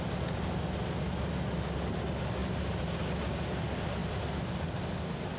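Steady rushing noise of wind buffeting the microphone, with a deep rumble underneath and a lighter hiss above.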